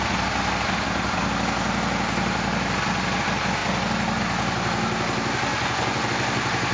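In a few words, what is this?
motorcycle engine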